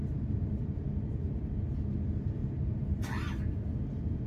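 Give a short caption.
Cabin noise of an Airbus A350-1000 taxiing: a steady low rumble from its Rolls-Royce Trent XWB-97 engines at taxi thrust.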